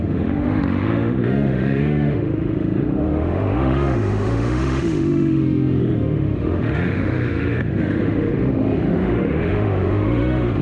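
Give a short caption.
Off-road racing motorcycle engine, recorded on board, revving up and falling back again and again as the rider accelerates, shifts and brakes through the course. There are stretches of rushing hiss on top.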